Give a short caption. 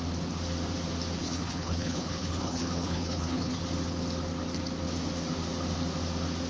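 Steady rain falling, an even, continuous hiss, with a constant low hum beneath it.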